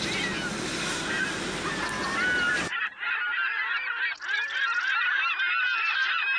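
A flock of birds calling, many overlapping calls at once. A steady rush of surf and wind noise under them cuts off suddenly about two and a half seconds in, leaving the calls alone.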